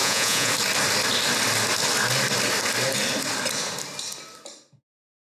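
Church congregation applauding, a dense even clapping that fades out about four and a half seconds in.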